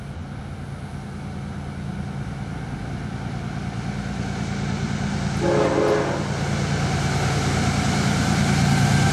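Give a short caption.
CSX freight train approaching and passing.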